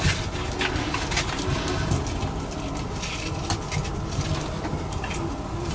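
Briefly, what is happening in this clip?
Small dry kindling twigs crackling and snapping irregularly as they are handled and laid on hot embers.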